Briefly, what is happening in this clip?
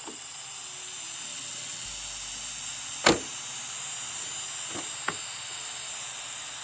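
Toyota Prius car doors being opened and shut.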